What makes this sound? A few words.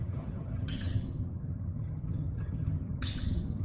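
clicker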